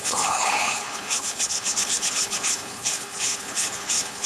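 Quick back-and-forth rubbing, several strokes a second, as sealant smeared on a shirt is wiped and scrubbed off. A short squeak-like tone sounds about a third of a second in.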